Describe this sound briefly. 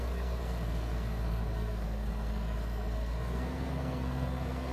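CAT tracked hydraulic excavator's diesel engine running steadily under load, its note dipping and rising as the hydraulics swing the boom and bucket. A few sharp knocks come from the working bucket.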